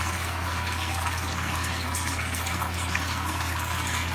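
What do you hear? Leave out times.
Aquarium running: water trickling and dripping over a steady low hum from the tank's equipment.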